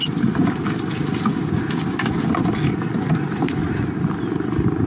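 A motor running steadily as a low rumble, with scattered light clicks and knocks over it.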